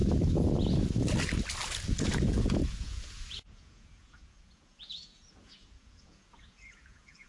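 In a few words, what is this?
outdoor ambience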